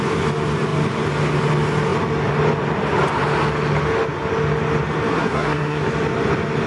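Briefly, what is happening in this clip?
The Grand Éléphant's diesel-driven hydraulic machinery running steadily as the mechanical elephant moves.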